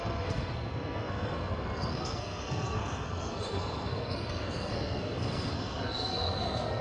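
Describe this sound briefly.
Basketball game in a large gym: a basketball bouncing on the court over steady crowd chatter.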